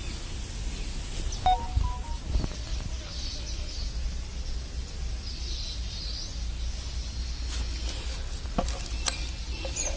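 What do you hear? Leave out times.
Outdoor ambience.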